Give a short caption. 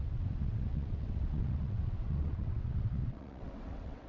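Ocean waves washing on the shore with wind buffeting the microphone.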